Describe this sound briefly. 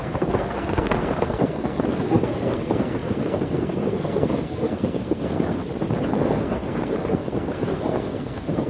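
Wind buffeting the microphone in uneven gusts, over waves washing against the rocks along the pier.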